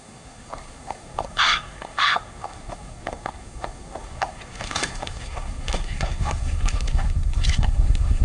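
A horse's hooves clopping at a slow walk on a paved street, with two bird calls about two seconds in. From about halfway, the low beating of a helicopter's rotor fades in and grows steadily louder.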